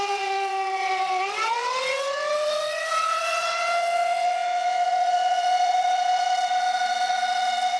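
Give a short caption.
Federal Signal 2001-SRNB rotating electromechanical siren sounding its monthly test, a single wailing tone.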